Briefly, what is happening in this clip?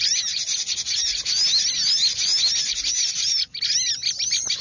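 Cinereous tits (gelatik batu) calling together in a noisy, dense chatter of quick, high chirps that overlap with hardly a pause. This is a lure recording used to draw tits in for trapping.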